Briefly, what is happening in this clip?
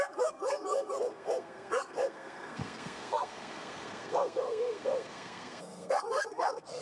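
Stray dogs barking in quick runs of short, sharp barks, over a steady background hiss.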